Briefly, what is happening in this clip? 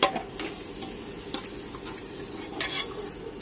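A metal ladle stirring and scraping a sizzling onion-tomato masala in a pressure cooker. Steady frying sizzle under frequent sharp clinks of the ladle against the pot.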